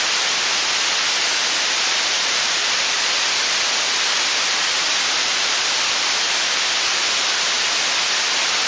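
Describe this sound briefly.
Steady, unchanging static hiss with no swells or separate sounds in it.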